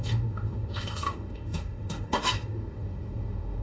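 A few short clicks and wet taps in the first two and a half seconds, the loudest about halfway through, as a metal spoon works among beef pieces on wet rice in a pan. A low steady hum runs beneath.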